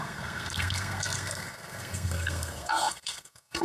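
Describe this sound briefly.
Sea Foam motor treatment being poured from its plastic bottle through a plastic funnel into a spark plug hole, the liquid trickling and dripping into the cylinder. Light clicks and knocks from handling the bottle and funnel come through.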